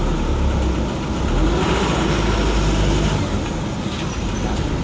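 Motor vehicle engine running with a steady low rumble, under a broad wash of road noise.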